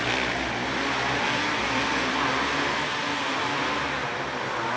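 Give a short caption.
Several 500cc outlaw cage karts racing together on a dirt oval, their engines running hard as a steady blended drone whose pitch wavers up and down through the turns, heard inside a large enclosed arena.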